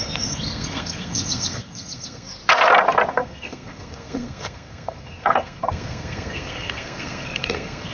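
Thin wooden stickers (narrow sawn sticks) clattering against one another as they are handled and laid across a stack, with two louder clacks about two and a half and five and a half seconds in and lighter taps later. Birds chirp in the background.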